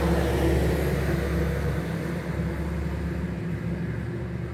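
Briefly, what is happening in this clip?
A motor vehicle passing close by on the street.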